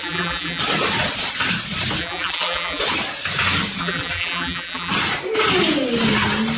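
Paint roller rolling over a painted wall in repeated strokes, a rough rubbing swish. A sharp tap comes about two and a half seconds in, and a whining tone dips and then rises near the end.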